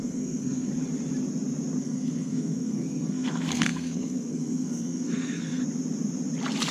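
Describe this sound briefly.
Calm-lake ambience from a fishing kayak.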